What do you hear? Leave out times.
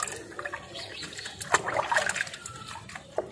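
Long wet hair squeezed and rubbed by hand over a plastic tub: irregular wet squelches, with water dripping and splashing into the tub.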